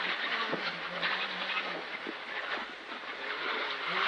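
Rally car on a gravel stage heard from inside the cabin: engine and tyre noise with stones clicking and rattling against the underbody. The car is slowing for a tight corner, easing off around the middle while being shifted down from fourth.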